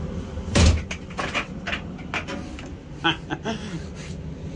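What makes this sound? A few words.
door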